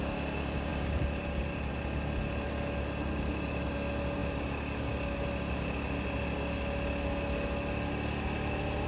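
Moped's small engine running as it pulls away, its whine rising in pitch at the start and then holding steady, over a steady low rumble.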